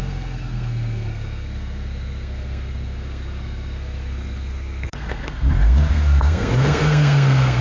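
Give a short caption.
Mini Cooper S R56's turbocharged N18 four-cylinder engine on a test drive, running on new spark plugs and coil packs fitted to cure a misfire. Engine pitch climbs and drops again and again as the car accelerates through the gears in three runs.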